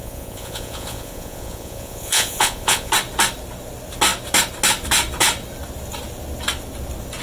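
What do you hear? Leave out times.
Spring-loaded aluminium shield gauntlets snapping out and locking, and clicking back into place when pushed in: sharp metallic clicks and clacks of the sliding steel-rail mechanism, some single and loud, some in quick runs of four or five.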